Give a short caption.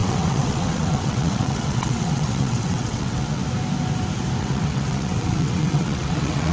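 A steady low engine rumble with a noisy hiss over it, like a motor vehicle running nearby.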